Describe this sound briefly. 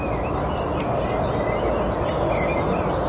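Small songbirds chirping and singing continuously, many short quick notes overlapping, over a steady low background rumble. A few brief soft knocks stand out now and then.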